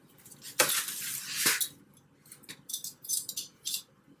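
A kitchen knife and metal tongs clicking and scraping against a foam meat tray. There are two sharp clicks about a second and one and a half seconds in with scraping between them, then a few lighter clinks and a short scrape near the end.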